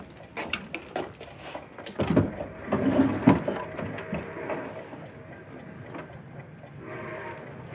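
Scattered light clicks and knocks as a sewing machine and folded cloth are handled and set out on a table, with a louder knock near the end.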